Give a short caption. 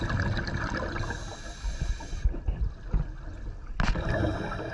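Scuba regulator breathing underwater.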